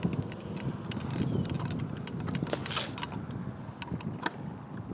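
Kick scooter wheels rolling over skatepark concrete: a steady low rumble with many small clicks scattered through it.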